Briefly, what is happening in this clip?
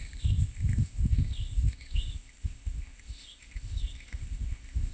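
Tropical forest ambience.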